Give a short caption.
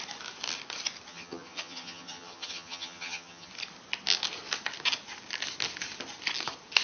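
A sheet of paper being folded and creased by hand: irregular crinkling and rustling, with many short sharp crackles as the folds are pressed down.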